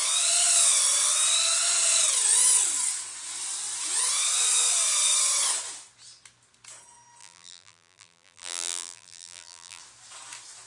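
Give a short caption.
Electric motor and drivetrain of a Duratrax Evader RC truck whining as it spins repeated donuts on wet pavement.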